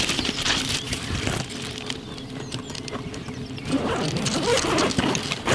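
Hands handling a Tragopan camera backpack on stony ground: fabric rustling with scattered small clicks and scrapes, a little busier about four seconds in.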